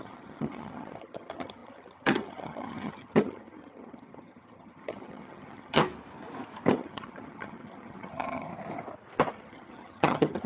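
Aggressive inline skates on a concrete skatepark: wheels rolling with scattered hard clacks, then a quick cluster of sharp knocks near the end as the skater lands on a concrete ledge to grind it.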